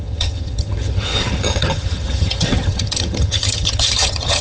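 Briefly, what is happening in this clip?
Trading cards being handled and flipped through by hand.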